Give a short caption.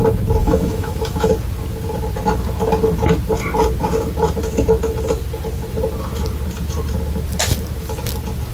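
A mouse chewing and scratching at a cardboard tube from inside.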